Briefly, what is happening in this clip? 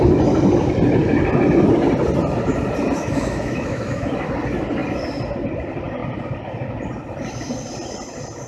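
Passenger cars of a steam excursion train, Norfolk & Western 611's train, rolling along the rails below, a steady rumbling of wheels on track.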